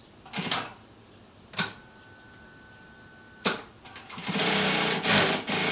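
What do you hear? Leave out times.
Siruba DL7200 industrial lockstitch needle-feed sewing machine stitching in short runs.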